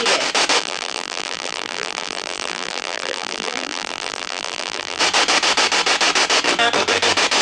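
Spirit box radio sweeping through stations: a steady hiss of static chopped into about eight to ten pulses a second, with brief snatches of broadcast sound late on and a momentary dropout near the end.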